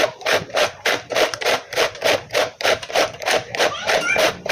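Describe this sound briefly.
Homemade plastic jerry-can cord reel being turned to wind in its red extension cable.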